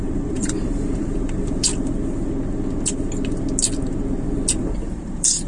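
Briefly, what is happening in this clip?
Steady low hum inside a parked car's cabin, from the engine idling and the air conditioning.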